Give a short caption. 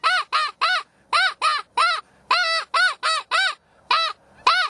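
Snow goose calling.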